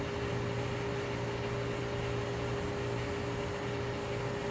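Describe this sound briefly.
Powered-on, idle home-built CNC router giving off a steady electrical hum over a faint hiss.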